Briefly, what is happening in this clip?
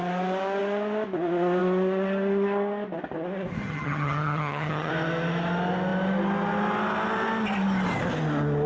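Several rally cars, among them a Peugeot 208 T16 R5 and a Škoda Fabia R5, passing one after another at full attack, their engines revving hard. The pitch repeatedly climbs and falls away as they change gear.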